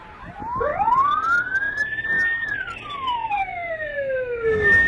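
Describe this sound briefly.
Police siren wailing.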